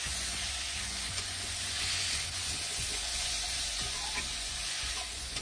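Tomato slices and potato cubes sizzling in hot oil in a metal wok while a metal ladle stirs them, scraping against the pan.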